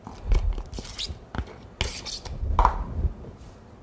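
A spatula scraping and tapping against a small plastic cup as it scoops buttercream, then smearing the icing onto a cake board: a series of short scrapes and clicks.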